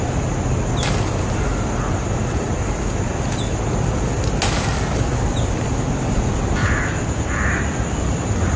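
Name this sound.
crow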